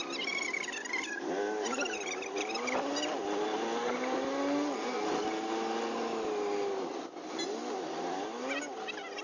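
Auto-rickshaw's small engine heard from the passenger seat while riding, its pitch climbing and then dropping several times as it speeds up and changes gear, over road noise.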